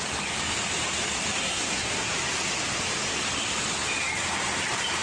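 Water running steadily over a small artificial rock waterfall and splashing into a shallow pool: an even, unbroken rushing.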